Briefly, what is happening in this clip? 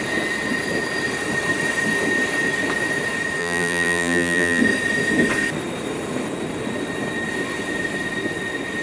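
Train rolling on the rails with a steady high-pitched wheel squeal over the noise of the cars.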